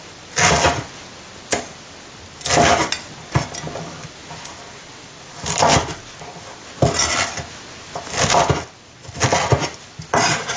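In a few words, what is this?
knife chopping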